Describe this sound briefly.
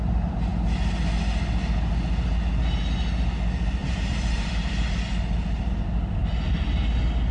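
CSX diesel freight locomotives moving slowly past.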